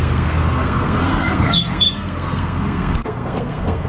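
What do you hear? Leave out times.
An engine runs steadily at idle with a low, even hum.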